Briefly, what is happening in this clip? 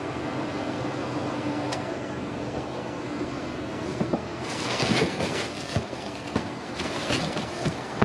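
Plastic trash bags crinkling and cardboard boxes scraping and knocking as they are rummaged through inside a steel dumpster, in irregular bursts.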